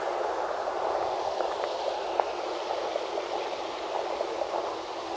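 Running water: a steady splashing, bubbling rush with faint crackling ticks through it.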